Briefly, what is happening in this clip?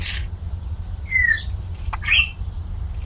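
Small birds chirping outdoors: scattered short, sharp calls that drop in pitch.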